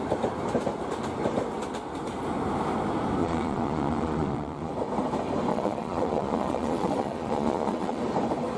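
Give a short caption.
A series of electric trains passing close by at speed, wheels clattering over the rail joints, with a continuous rumble that changes abruptly at several points.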